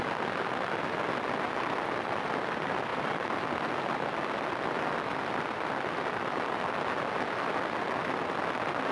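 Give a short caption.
Heavy rain falling on floodwater.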